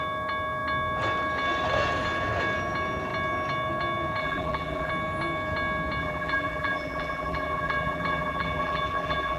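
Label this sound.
crossing bell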